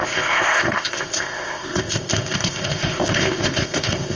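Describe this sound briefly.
Screws of a new chainsaw ignition module being driven in by hand with a screwdriver.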